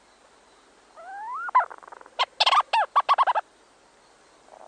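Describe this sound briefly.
Two Leach's storm petrels calling close up inside their burrow.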